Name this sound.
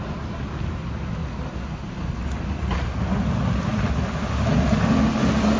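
truck engine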